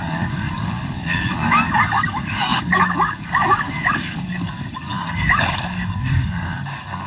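Short, high yelping animal calls, several in quick runs with a last one a little later, over a steady low background.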